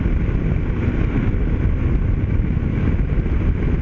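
Yamaha Ténéré 250's single-cylinder engine running steadily at a cruise of about 90 km/h, mixed with a constant low rush of wind on the microphone.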